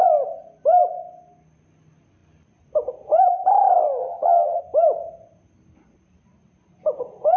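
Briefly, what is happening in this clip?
Spotted dove cooing.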